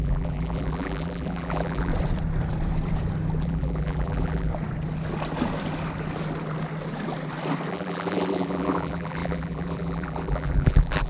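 Wind on the microphone and lake water lapping against shoreline rocks, over a steady low hum. About eleven seconds in, a sharp splash as the hooked bass thrashes at the surface.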